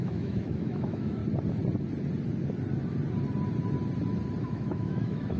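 Strong wind buffeting the microphone, a steady low rumble, with a faint thin high tone for a couple of seconds midway.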